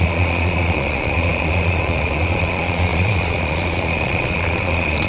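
Steady chorus of crickets, a continuous high-pitched trill that does not vary.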